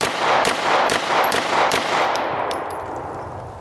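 Five pistol shots in an even string, about two a second, fired from low ready at a card-sized target, with the report echoing and fading for about two seconds after the last shot.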